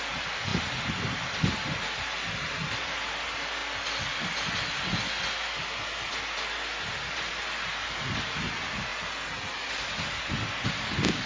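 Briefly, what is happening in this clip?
Steady hiss of a large church's room tone through the altar microphone.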